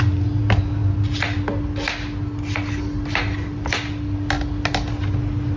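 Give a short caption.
Knife chopping peeled pineapple into chunks on a plastic cutting board.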